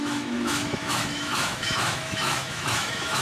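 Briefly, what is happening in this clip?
Norfolk & Western 611, a Class J 4-8-4 steam locomotive, approaching with a steady beat of exhaust chuffs and hiss of steam.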